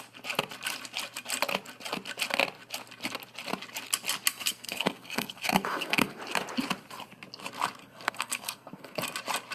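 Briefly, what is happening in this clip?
A dog eating dry kibble fast: rapid, irregular crunching with kibble clattering against a slow-feeder bowl and its raised posts.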